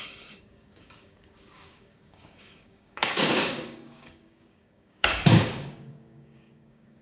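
KitchenAid countertop toaster oven clanking: two metallic clunks about two seconds apart, each with a short ring. The second and louder clunk is the oven door being shut.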